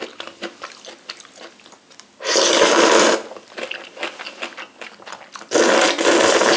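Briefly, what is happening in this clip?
A person eating spicy Buldak noodle soup close to the microphone.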